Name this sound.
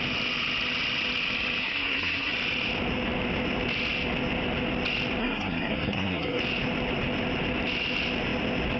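power hammer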